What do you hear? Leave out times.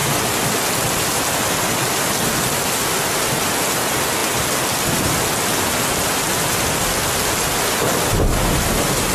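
Steady rain falling, with thunder.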